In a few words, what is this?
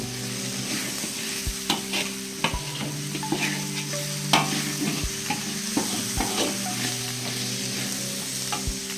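stir-frying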